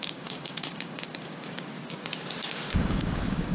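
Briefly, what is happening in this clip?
Small wood campfire crackling, with many scattered sharp pops.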